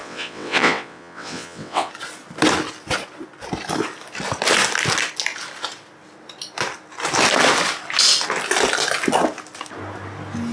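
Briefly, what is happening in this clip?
Irregular bursts of crinkling, rustling and crunching as a potted anthurium is handled during repotting.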